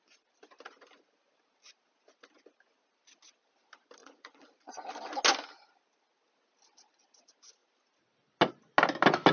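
Aerosol penetrating lubricant sprayed in a hissing burst of about a second onto seized knobs, to loosen them for removal. Light clicks and taps of handling come before it, and a short burst of rapid clattering comes near the end.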